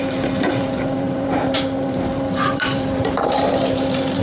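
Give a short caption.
Wooden spatula knocking and scraping against a metal kadai while roasted toor dal is emptied into a clay bowl.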